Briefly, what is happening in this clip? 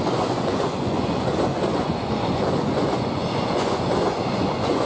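Container freight train hauled by an EF65 electric locomotive passing.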